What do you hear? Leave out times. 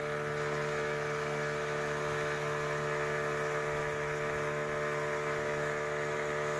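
A small river boat's outboard motor running steadily at cruising speed, its hum holding one even pitch, over the hiss of water and air passing the hull.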